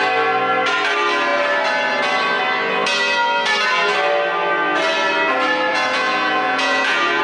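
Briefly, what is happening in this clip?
Peal of a set of eight church bells in C, cast by Pasquale Mazzola in 1879, swinging and striking in quick overlapping succession so that the ringing tones run together without a break.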